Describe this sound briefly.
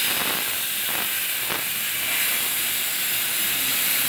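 A 100 A air plasma cutter on a CNC table is cutting steel plate with a loud, steady hiss and some crackling.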